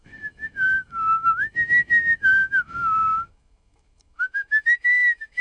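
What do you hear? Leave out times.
A person whistling a meandering tune in short phrases with brief pauses, the pitch wandering up and down. A soft low noise sits under it a few times.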